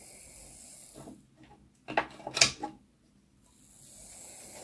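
Hornby Class A4 Mallard OO gauge locomotive chassis with its newly fitted motor running along the track, a faint high whir. About two seconds in comes a short cluster of clicks and knocks, the loudest sound here, then the faint whir of the running chassis returns.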